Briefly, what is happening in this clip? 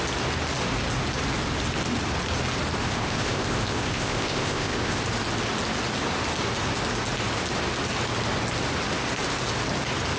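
Steady rain falling on puddled, waterlogged ground: an even hiss, with a few sharper drop hits now and then.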